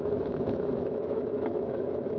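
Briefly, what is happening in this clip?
Steady rumble of wind and road noise on a bicycle-mounted camera as road bikes roll along a paved lane.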